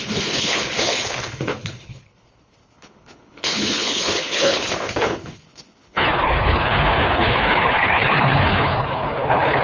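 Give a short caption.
Die-cast Hot Wheels cars clattering and rattling down plastic track and through a loop, in several short runs cut together, with stretches of steady, dense rushing noise between them.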